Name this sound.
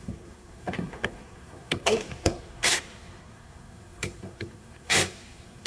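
hand tools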